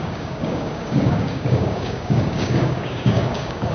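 Horse's hooves cantering on a sand arena floor: a run of dull, muffled thuds about two a second, louder from about a second in.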